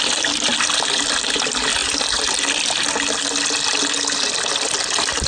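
Water poured from a bowl into a styrofoam box of water holding a fish: a steady splashing trickle as the water is mixed in to acclimatize the fish. A short low thump about five seconds in.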